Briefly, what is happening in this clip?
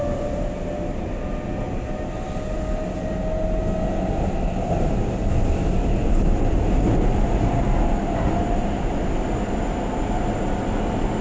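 Keihan 9000 series electric train under way in a subway tunnel, its traction motor whine made of several tones that climb slowly and steadily in pitch as the train accelerates. Underneath is a steady low rumble of wheels on rail with a few clicks.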